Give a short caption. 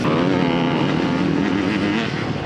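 Off-road racing motorcycle engines revving hard as several bikes pass one after another, the pitch rising and dropping rapidly with the throttle and gear changes.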